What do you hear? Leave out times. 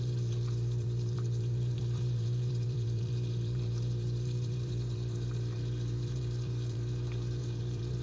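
Steady low electrical hum with a few faint clicks.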